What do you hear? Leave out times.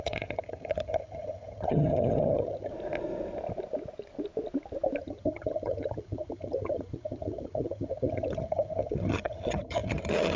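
Muffled underwater sound of a gloved hand digging and fanning river gravel out of a bedrock crack, rocks scraping and knocking against each other, with a few louder knocks and scrapes spread through.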